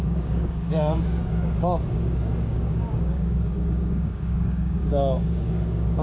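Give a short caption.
Drift car's engine idling steadily, heard from inside the cabin, with a few short bits of voice over it.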